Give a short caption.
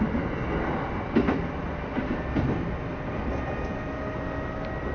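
Running sound of a Kintetsu 2610 series electric train's motor car: a traction-motor whine rising slowly in pitch as the train gathers speed, over a steady rumble, with sharp clacks of the wheels over rail joints.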